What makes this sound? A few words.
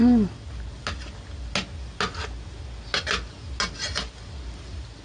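spoon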